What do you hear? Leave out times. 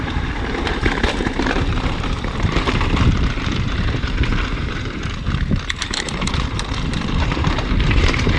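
Downhill mountain bike ridden fast over a dirt trail: a steady rumble of wind on the body-mounted camera's microphone and tyres on dirt.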